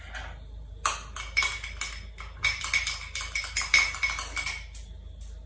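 A metal teaspoon clinking and scraping against a small glass in a quick run of light, ringing taps, starting about half a second in and stopping a little past the middle.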